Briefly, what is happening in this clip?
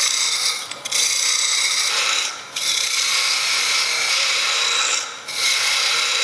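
Gouge cutting a spinning wooden blank on a wood lathe.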